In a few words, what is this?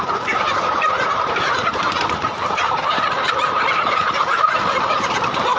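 chicken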